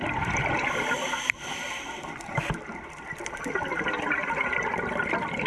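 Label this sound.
scuba bubbles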